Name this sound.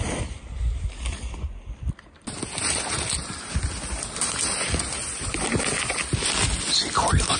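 footsteps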